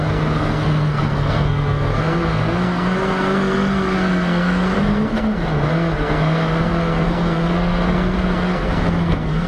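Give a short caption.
Ford Cortina engine heard from inside the car under way, its revs climbing and falling continuously.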